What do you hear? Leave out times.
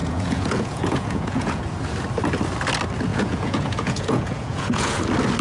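Small diecast toy cars being handled and set down on a table, giving irregular light clicks and clacks.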